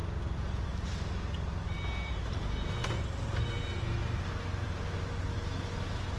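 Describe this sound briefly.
A forklift engine runs under a steady low hum while the forklift carries a pallet of roof tile toward a pickup bed.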